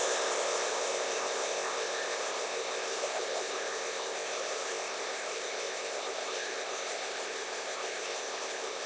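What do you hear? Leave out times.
Steady white noise for soothing a crying baby: an even, unbroken hiss with a thin steady hum running through it.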